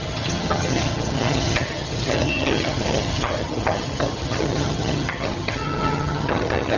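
Onion frying in a hot pan with whole spices, sizzling steadily, while a spatula stirs and scrapes, giving frequent short clicks against the pan.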